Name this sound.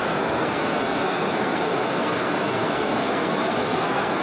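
weir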